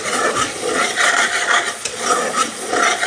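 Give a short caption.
Chopped onions sizzling in oil in an aluminium pot while a metal spoon stirs them in repeated scraping strokes, sautéing them until soft.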